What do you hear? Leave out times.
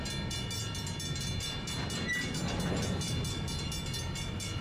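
Railroad crossing bell, a Safetran hybrid bell, ringing continuously in fast even strikes over the low rumble of diesel switching locomotives and the clatter of freight cars rolling through the crossing, with a few louder knocks along the way.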